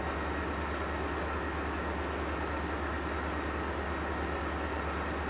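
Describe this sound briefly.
Bergepanzer 2 armoured recovery vehicle's V10 diesel engine idling steadily while it powers the crane, a low, even drone that does not change in pitch or level.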